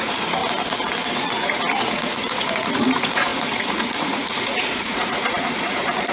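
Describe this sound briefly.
Breaded chicken patties shallow-frying in hot oil in a pan.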